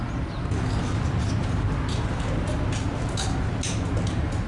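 An irregular run of sharp clicks and ticks, starting about half a second in and loudest a little past three and a half seconds in, over a low steady rumble.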